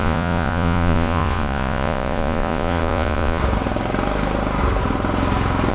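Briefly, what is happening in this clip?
Dirt bike engine under hard throttle climbing a steep dirt hill, played back in slow motion so the engine note is drawn out into a steady, low drone.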